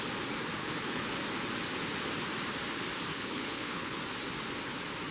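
Strong tropical-storm wind rushing through the leaves of a stand of trees, a steady rushing noise with no let-up.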